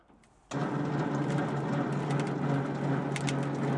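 Winch motor running steadily, starting abruptly about a second in and holding one even pitch, as the line is pulled in through a pulley block on a makeshift boom.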